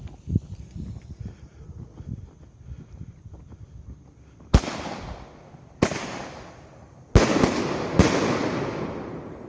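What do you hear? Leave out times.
A 19-shot, 200-gram daytime smoke cake firework firing.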